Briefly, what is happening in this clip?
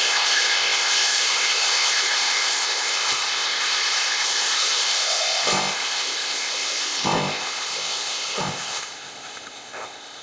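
GWR Manor class steam locomotive No. 7812 pulling away with its train.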